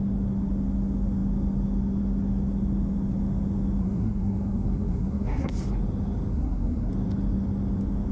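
Steady drone of a spray booth's air-handling fans, with a strong, even hum. One brief noise about five and a half seconds in.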